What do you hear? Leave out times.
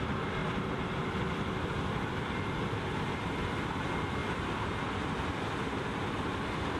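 John Deere combine harvesting corn: engine and threshing machinery running steadily as the corn header takes in the standing stalks.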